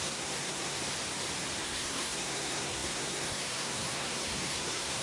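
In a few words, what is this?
waterfall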